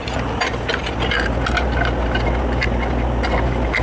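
A handful of small, scattered metal clicks and clinks as a VFD speed controller's mounting slots are set onto bracket bolts and washers by hand, over a steady low hum.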